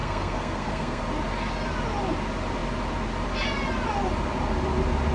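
A domestic cat meowing faintly, two short meows each falling in pitch, one just after the start and one about three seconds in.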